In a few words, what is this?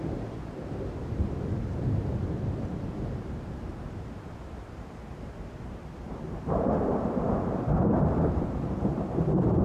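wind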